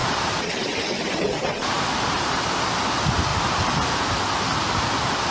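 Typhoon wind and heavy rain: a steady rushing noise with uneven low rumbles from gusts hitting the microphone.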